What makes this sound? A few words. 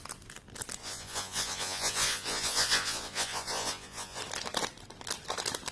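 foil wrapper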